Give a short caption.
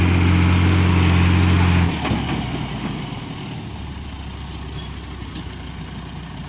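Heavy diesel engine running at high, steady revs under load during a truck recovery pull.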